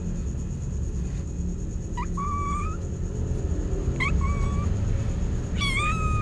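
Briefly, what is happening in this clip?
Kitten mewing: about six short, high calls, each rising and falling in pitch, over a steady low hum.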